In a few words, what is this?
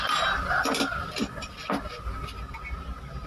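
hammer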